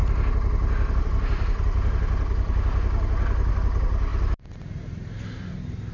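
Motorcycle engine running at low speed with a steady low rumble as the bike is ridden slowly. About four seconds in it cuts off suddenly to a much quieter outdoor background.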